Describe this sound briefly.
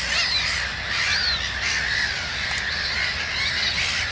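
Black-headed gull colony calling.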